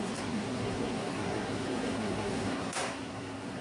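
Steady mechanical hum and hiss of room equipment, like ventilation or a machine running, with one sharp click about three seconds in, where a higher tone in the hum drops out.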